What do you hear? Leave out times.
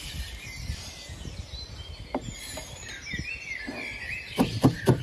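Roasted wheat grains sliding and pattering from a metal pan into a clay bowl, with birds chirping.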